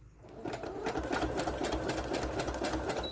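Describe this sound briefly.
Brother electric sewing machine stitching a zigzag seam through paper.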